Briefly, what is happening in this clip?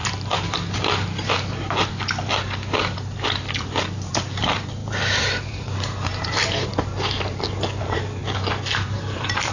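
Close-miked mouth sounds of eating bakmie noodles with toppings: steady chewing and biting with many quick, sharp crunchy clicks, over a low steady hum.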